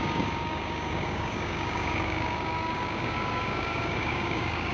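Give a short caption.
Fiat 640 tractor's diesel engine running steadily while it drives a wheat thresher, the thresher's drum and fan adding a steady rushing whirr with a faint whine that wavers slowly in pitch.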